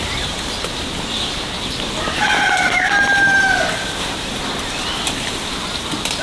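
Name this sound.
rooster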